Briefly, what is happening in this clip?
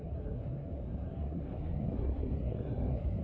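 Wind buffeting the microphone of a harness-mounted camera on a paraglider in flight.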